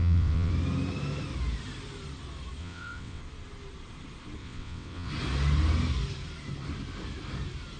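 DAF CF 75 250 garbage truck's diesel engine and exhaust, loud, heard from inside the cab. The revs swell twice, each time with a whistle that rises and then falls away.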